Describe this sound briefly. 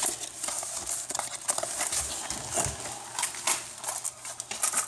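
Handling a small cardboard box of .357 Magnum cartridges: packaging rustling and scattered clicks as the box is opened.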